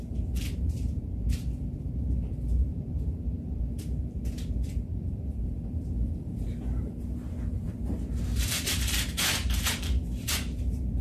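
Steady low room hum with scattered faint clicks. About eight to ten seconds in comes a burst of rustling and handling noise as a chiropractic Y-strap and its handle are repositioned around a patient's head.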